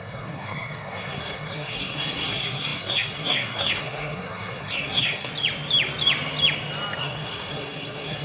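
Bird calling: short, sharp notes that slide down in pitch, a quick run of three about three seconds in, then a run of six from about five seconds.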